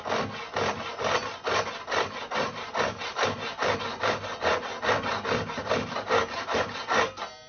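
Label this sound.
hand saw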